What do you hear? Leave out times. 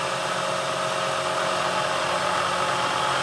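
Milling machine spindle driving a 3/8-inch carbide roughing end mill in a steady cut, helically ramping down into a pocket in aluminium plate at an aggressive ramp rate. Several short, sharp hisses of spray aimed at the cutter break in.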